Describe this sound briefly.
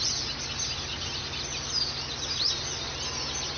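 A flock of white-eyes (Zosterops) chattering continuously in rapid, high, overlapping chirps over a steady background hiss.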